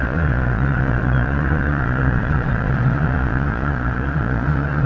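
Heavily processed spacecraft recording of planetary radio emissions, played as an ambient drone: a steady rushing noise over a low hum that comes and goes.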